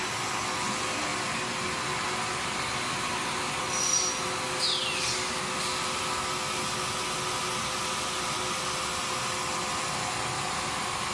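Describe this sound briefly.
Steady drone of a running PVC profile extrusion line, extruders and their barrel cooling fans.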